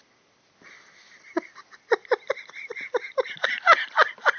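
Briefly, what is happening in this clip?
Someone chewing a crunchy cookie right at the microphone.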